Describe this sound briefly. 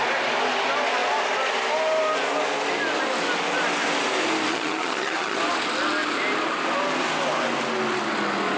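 A pack of dirt-track stock cars racing, their engines running at speed with pitch that rises and falls as they go around the oval.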